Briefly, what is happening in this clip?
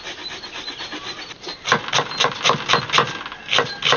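Birds chirping outdoors.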